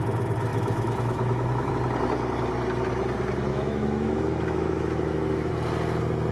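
Toyota Land Cruiser's engine working under load as the SUV churns through a muddy, water-filled rut, the revs rising about two and a half seconds in as it pulls up out of the hole.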